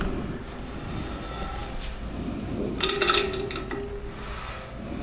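A short clatter of metal hand tools on the engine, a few sharp clinks with a brief ring, about two and a half seconds in.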